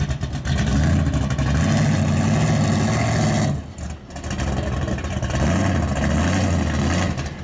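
Supercharged engine of a big-body early-1970s Chevrolet donk revving as the car pulls away. The engine sound drops out briefly about four seconds in, then picks up again.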